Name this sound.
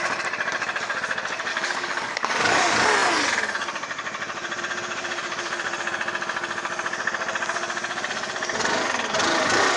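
leaf blower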